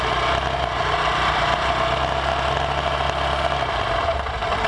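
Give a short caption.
KTM MXC450 dirt bike's single-cylinder four-stroke engine running under way on a trail.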